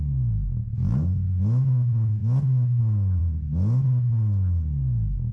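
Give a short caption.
Honda Civic engine with an aftermarket full exhaust and air intake, revved over and over in short blips from idle.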